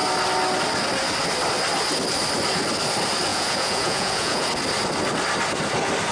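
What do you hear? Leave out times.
Passenger coach rolling at speed, heard from inside: steady rattle and clickety-clack of wheels on rail joints.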